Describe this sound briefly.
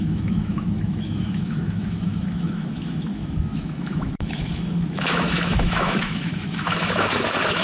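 Steady low hum of a bow-mounted electric trolling motor.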